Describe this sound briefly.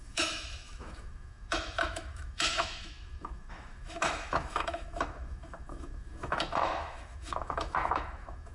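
Hand tools being handled at close range: scattered sharp clicks and knocks over a steady low hum.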